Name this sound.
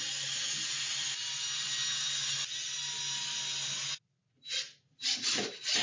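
cordless drill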